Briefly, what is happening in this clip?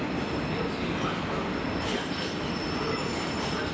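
A freight train of covered steel-coil wagons, hauled by a Class 66 diesel, rolling steadily past close by. It makes a continuous rumble of wheels on rail.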